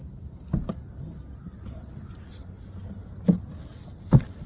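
Large cardboard shipping box being opened by hand: light scuffing of the cardboard flaps and three dull thuds, about a second in, past three seconds and near the end, the last the loudest.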